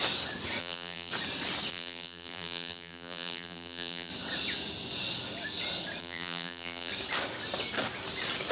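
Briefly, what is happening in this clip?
Footsteps crunching and rustling through dry leaf litter on a forest trail, over a steady high-pitched drone of insects.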